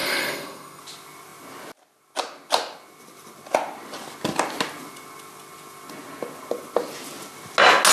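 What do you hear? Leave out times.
Kitchen handling sounds: a few light knocks of dough and a mixing bowl on a kitchen scale.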